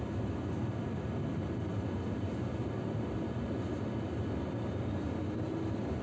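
Tram running along its rails, heard from inside: a steady low rumble of wheels and running gear with a faint steady whine from the electric drive.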